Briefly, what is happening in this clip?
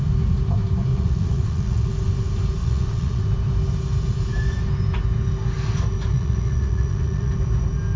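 Z 20500 double-deck electric train running, heard from the driver's cab.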